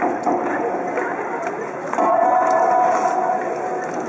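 Wooden naruko clappers clacking a few times. From about halfway, a voice holds one long call.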